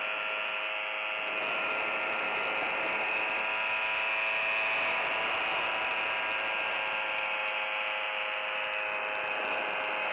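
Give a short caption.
Ultralight hang-glider trike's engine running steadily in flight, a high-pitched drone, with wind rushing over the microphone.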